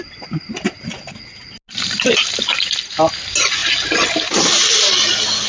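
Food frying in hot oil in an iron wok, with a metal spoon clicking and scraping against the pan. The sizzle surges loudly about four and a half seconds in, then carries on steadily.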